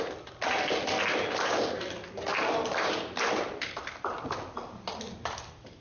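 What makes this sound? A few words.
applause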